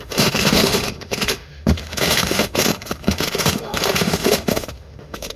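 Die-cast and plastic toy cars clattering and clicking against each other as a hand rummages through a crate full of them, in rapid runs with brief pauses.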